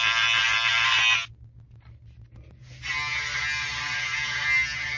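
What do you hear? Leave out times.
Electric hair trimmer buzzing loudly in two stretches.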